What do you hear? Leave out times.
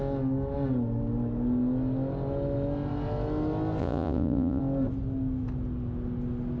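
BMW G80 M3's twin-turbo straight-six heard from inside the cabin under hard track driving, holding high revs with several brief dips and jumps in pitch at gear changes, over steady road and wind noise.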